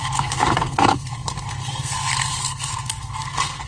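Handling noise as a foam drink cup is picked up: a sharp knock about a second in, then light scraping and rustling, over a low steady hum.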